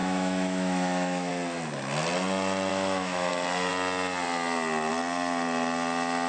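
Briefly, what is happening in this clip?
The engine and propeller of a Yak 55 3D radio-controlled aerobatic model running while the plane hovers on its prop. The pitch rises and falls steadily as the throttle is worked to hold the hover.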